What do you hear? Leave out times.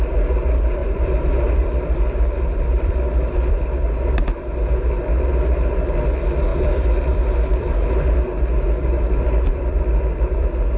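Loud, steady wind rumble on the microphone of a handlebar-mounted camera on a moving road bike, mixed with tyre noise from the road surface.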